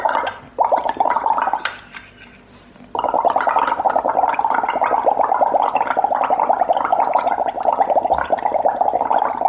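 Air blown through a drinking straw into a glass of soapy water (dishwashing liquid and food colouring), bubbling: two short blows, then one long steady blow of about seven seconds that builds a pile of foam over the rim. A few light clicks near the end.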